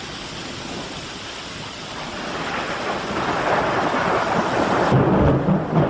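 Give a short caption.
Thunder rolling again and again over steady rain.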